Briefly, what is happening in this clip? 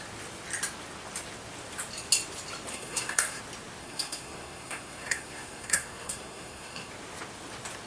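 Several cats eating dry kibble from bowls: irregular sharp crunches and clinks of food and bowls.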